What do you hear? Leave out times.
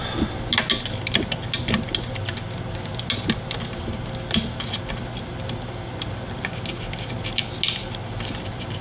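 Scattered small clicks and taps of handling as a plastic zip tie is worked through holes in a circuit board, with a screwdriver guiding it through.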